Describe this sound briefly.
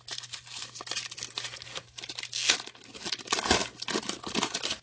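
Foil wrapper of a trading-card pack being torn open and crinkled in the hands.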